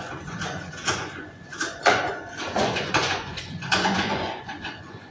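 Fischer's lovebird, wet from its bath, making a run of short scratchy bursts of noise in a wire cage, about two a second, the loudest about two seconds in, fading near the end.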